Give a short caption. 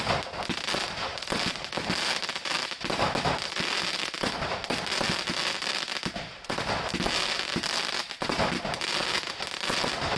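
Two Black Cat Lawman 25-shot Roman candle cakes firing together: a rapid, unbroken run of shots with crackling stars.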